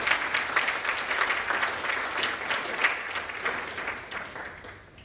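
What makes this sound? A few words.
applause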